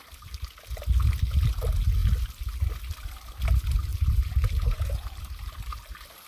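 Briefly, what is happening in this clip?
Black plastic pond liner crinkling and rustling in scattered small crackles.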